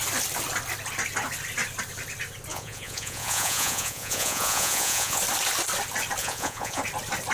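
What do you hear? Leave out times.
Ducks bathing in a shallow pond.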